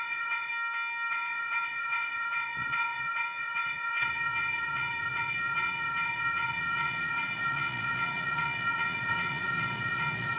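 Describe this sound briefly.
Level crossing warning bell ringing steadily and rapidly.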